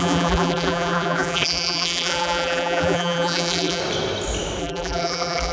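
Volleyball rally in a sports hall: a sharp ball hit about one and a half seconds in, over the steady echoing noise of the hall.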